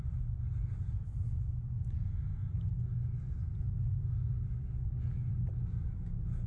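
A steady low rumble with no clear rhythm or pitch changes.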